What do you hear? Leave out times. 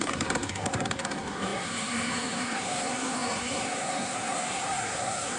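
Staples paper shredder chewing through pieces of cardboard box.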